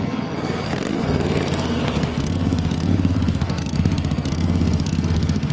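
Motorcycle engine running with a rapid, chugging pulse, its pitch rising and falling and growing louder about a second in.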